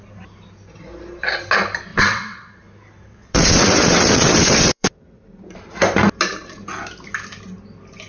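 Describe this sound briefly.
Metal ladle clinking, knocking and scraping against an aluminium pressure cooker and a steel plate, in scattered strokes with a quiet spell in the latter half.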